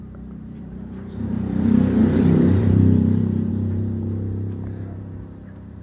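A motor vehicle passing by: its engine grows louder over about a second and a half, peaks, then fades away over the next few seconds.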